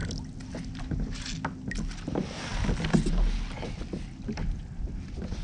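Water lapping at a kayak hull, with scattered light clicks and knocks as fishing gear is handled on board.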